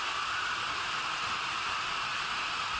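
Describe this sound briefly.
Water slide water rushing past the rider in an enclosed tube, a loud, steady hiss.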